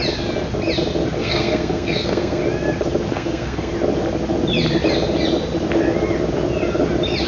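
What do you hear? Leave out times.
Wild animal calls.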